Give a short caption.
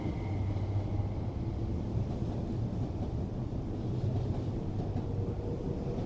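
MTR East Rail Line electric multiple-unit train pulling out of a station and running past along the platform: a steady rumble of wheels on rail, with motor whine that slowly rises in pitch as it gathers speed.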